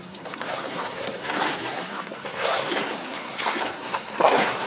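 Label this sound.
water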